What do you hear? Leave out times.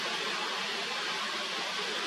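A mountain stream rushing steadily, an even hiss of flowing water.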